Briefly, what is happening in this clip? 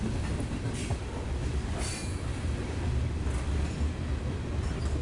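Freight train passing close by at speed.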